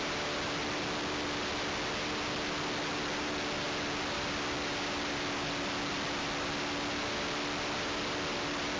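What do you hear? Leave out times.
Onboard sound of a Great Planes Little Toni model plane in flight: loud, steady wind rush over the airframe and microphone, with the steady note of its O.S. 95V model engine still running underneath, sagging slightly in pitch.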